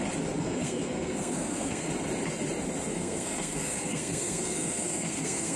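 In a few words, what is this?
passenger train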